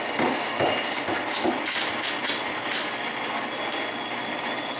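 Gloved hand pressing and smoothing fiberglass cloth into tacky resin in a wing mould: a run of small, irregular crackles and rustles, thinning out after about three seconds and picking up again near the end.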